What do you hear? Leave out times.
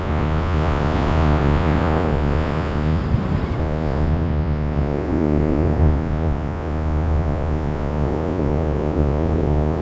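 Rough sea surf breaking and washing over shoreline rocks.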